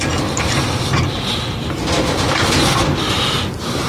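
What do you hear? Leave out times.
Metal-on-metal clinks and knocks as an adjustable wrench is set on and worked against the steel gas pipe fitting at a gas valve: irregular sharp clicks and knocks, several of them loud, with handling noise between.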